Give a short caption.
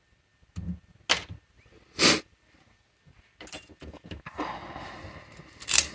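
Small metal parts of a brass ASSA Guideline lock cylinder clicking and scraping as it is handled and taken apart. A few sharp clicks.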